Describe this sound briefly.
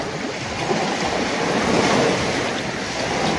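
Sea waves washing against the shore, a steady rushing noise that swells and eases several times.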